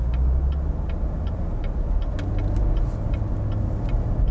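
Cabin sound of a 2019 Chevrolet Corvette Grand Sport under way: its 6.2-litre LT1 V8 and the road make a steady low rumble, with light ticks a few times a second.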